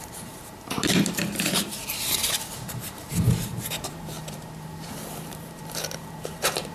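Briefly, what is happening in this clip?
Cardboard and paper being handled: scattered rustles and light taps.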